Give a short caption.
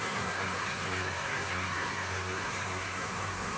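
Fiat 480 tractor's diesel engine running steadily under load, driving a wheat thresher through its PTO shaft, with the thresher's own running noise on top.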